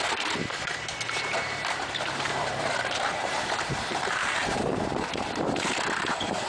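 Skateboard wheels rolling on the concrete of a skatepark bowl, a steady rumble. About four and a half seconds in come sharper knocks and scrapes as the board works the lip and coping.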